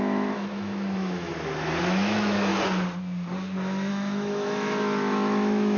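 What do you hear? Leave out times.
Alfa Romeo 145 hill-climb race car's four-cylinder engine at full throttle, revving up through the gears with a sudden drop in pitch at each shift.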